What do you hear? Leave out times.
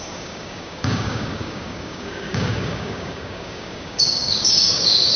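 Basketball bouncing on a gym's hardwood court.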